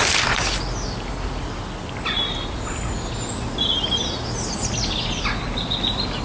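A short, loud rustle as a sheet of paper is snatched up from the leaf-covered forest floor, then songbirds chirping in short calls from about one and a half seconds in.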